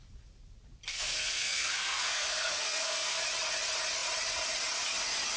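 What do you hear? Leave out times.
Cordless drill driving an ice auger through river ice.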